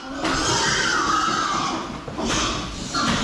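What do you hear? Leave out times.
Several pigs squealing again and again as they are herded, with sharp knocks and thumps in between.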